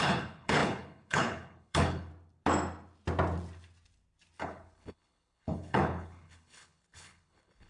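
Hammer striking repeatedly on a workpiece, a dozen or so sharp blows, each ringing briefly. The blows come about two a second at first, then slower and fainter after a short pause.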